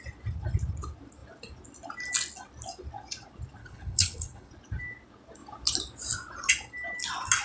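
Close-up wet slurping and chewing of a mouthful of Maggi instant noodles, in irregular moist smacks and sucks, with a few light clinks of a metal fork against a ceramic plate.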